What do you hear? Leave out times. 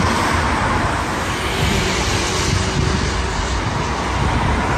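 Street traffic on a wet road.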